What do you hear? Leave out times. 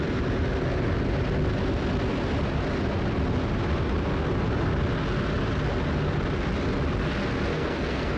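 Space Shuttle Main Engine (RS-25 liquid-hydrogen/liquid-oxygen rocket engine) firing on its test stand: a loud, steady rushing rumble that holds at the same level throughout.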